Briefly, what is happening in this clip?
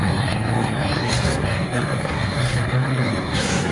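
GAZelle Next minibus engine running steadily at a stop, with street traffic hissing past.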